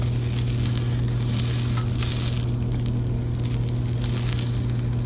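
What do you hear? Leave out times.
Omelet sizzling quietly in a nonstick frying pan on low heat, with occasional light clicks and scrapes from a silicone spatula and fork as it is rolled. A steady low hum runs underneath.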